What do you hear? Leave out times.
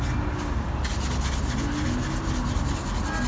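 Paintbrush bristles rubbing against canvas paper in quick repeated strokes, faint, over a low steady hum.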